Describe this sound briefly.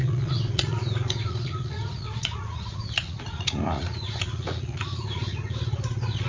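A steady low hum with a slight pulse, like a small motor running, under many short, high, falling chirps from birds, with a few light clicks.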